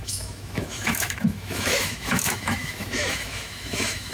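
Wrench turning the crankshaft of a Ford 5.4L 3V V8 by hand, with scattered light metallic clicks and clinks from the tool and the engine as it rotates. The crankshaft is being brought to the keyway-at-6-o'clock position to put the camshafts in neutral.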